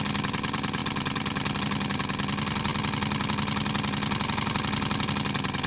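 Twin-cylinder Unit model steam engine running fast and steadily on compressed air, its exhaust beats coming too quickly to count, with a steady hum underneath.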